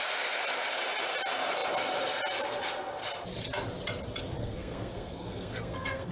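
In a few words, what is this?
cooking pot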